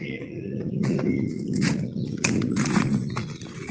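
Footsteps on leaf-strewn stone blocks: irregular crunches and scrapes of dry leaves and grit underfoot, starting about a second in.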